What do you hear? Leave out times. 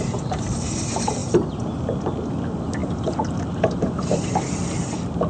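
A hooked fish splashing at the surface beside a metal boat, with water lapping and small knocks against the hull. A few short splashy bursts stand out over a faint steady hum.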